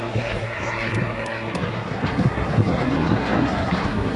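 Propeller airplane engines droning overhead, with an irregular low rumble growing stronger about halfway through.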